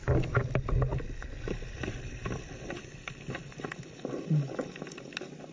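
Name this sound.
air bubbles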